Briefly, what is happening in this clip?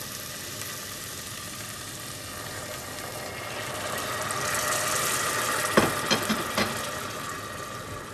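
Onions and frozen peas sizzling in a hot stainless steel saucepan.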